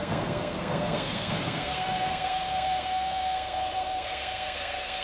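Steam hissing from a dry cleaner's steam iron, starting suddenly about a second in, over a low rumble. A steady high hum joins about one and a half seconds in and holds.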